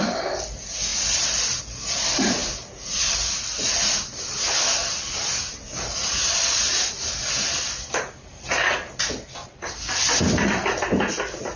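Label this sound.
paint roller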